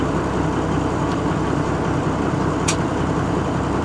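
Diesel engine of a 1990 Peterbilt 379 dump truck idling steadily, heard from inside the cab, with a short click about three seconds in.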